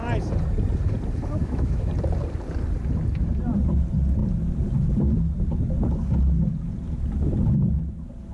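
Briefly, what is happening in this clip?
Wind buffeting the microphone in a dense low rumble.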